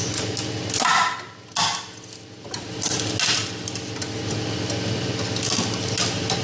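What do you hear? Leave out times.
A large ABS 3D print being prised off the heated print bed: a string of sharp cracks and clicks as the part breaks loose.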